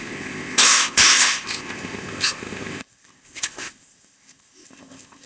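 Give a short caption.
Impact wrench running on the bolts of a JCB 3CX backhoe's axle brake housing.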